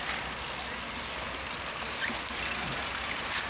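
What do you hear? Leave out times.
Mountain bikes riding past close by on a dirt forest trail: tyres rolling over the ground with a steady hiss, broken by a few sharp clicks and rattles from the bikes.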